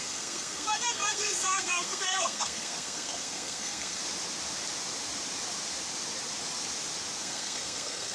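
River rapids rushing steadily over rocks, with voices calling out over the water in the first three seconds.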